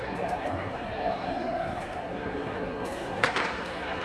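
Stadium crowd murmur while sprinters hold the set position, then a single sharp starting-gun shot about three and a half seconds in that starts the race.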